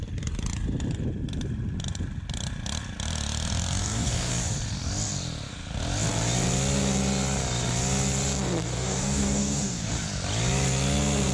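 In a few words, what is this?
small engine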